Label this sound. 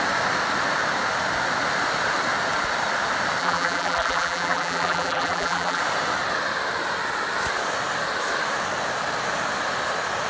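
steam jet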